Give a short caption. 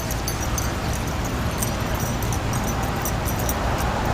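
Dog collar tags jingling in faint scattered clinks as two dogs run and play, over steady low background noise.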